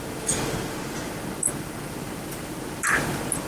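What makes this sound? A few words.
calculator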